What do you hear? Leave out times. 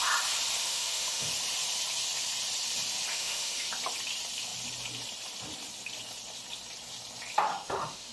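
Tilapia pieces frying in hot oil in a wok: a steady sizzle.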